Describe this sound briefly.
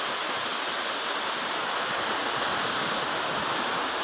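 Small forest waterfall pouring over a rock ledge into a stream: steady rushing, splashing water.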